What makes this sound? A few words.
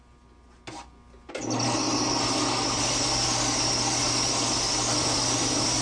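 belt sander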